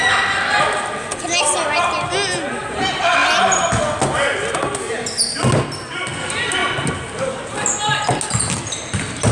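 A basketball being dribbled on a hardwood gym floor, with repeated sharp bounces and one louder thump about five and a half seconds in, over voices of spectators and players calling out, echoing in the gym.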